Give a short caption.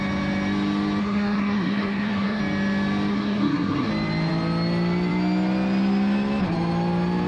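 Porsche 991 GT3 Cup race car's flat-six engine, heard from inside the cockpit at racing speed. It climbs in pitch through the gears with a sudden drop at each upshift, and winds down in long falls under braking before pulling up again.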